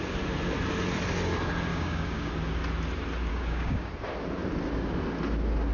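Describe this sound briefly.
Street traffic heard from a moving bicycle: motor scooters and cars passing.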